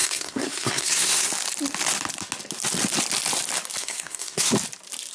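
Clear plastic shrink-wrap being pulled off a DVD case and crumpled in the hand: irregular crinkling and crackling, with one louder crackle about four and a half seconds in.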